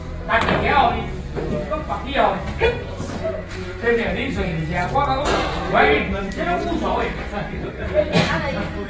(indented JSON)
{
  "title": "Ruìpíng Rd, New Taipei City - a small restaurant",
  "date": "2012-11-13 14:56:00",
  "latitude": "25.04",
  "longitude": "121.78",
  "altitude": "182",
  "timezone": "Asia/Taipei"
}